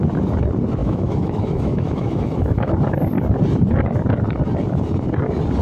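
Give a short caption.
DEMU passenger train running at speed, heard from its open doorway.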